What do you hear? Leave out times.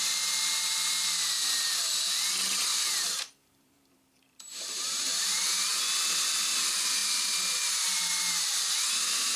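Small electric drill with a thin bit boring holes through a guitar's rosewood fretboard into the neck's dovetail joint, to find the joint's pocket for a neck reset.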